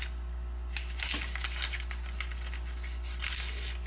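Paper baking-powder sachet crinkling and rustling while a teaspoon is scooped into it, with short scrapes and clicks about a second in and again near the end. A steady low hum lies underneath.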